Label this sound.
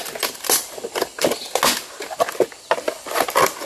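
knocks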